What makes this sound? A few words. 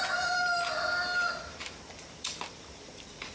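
rooster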